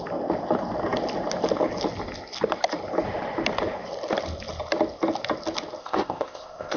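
Raindrops pattering irregularly close to the microphone: a stream of sharp, uneven taps over a steady hiss.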